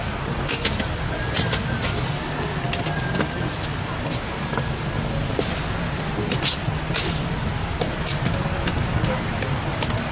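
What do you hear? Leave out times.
Machete chopping cassava roots.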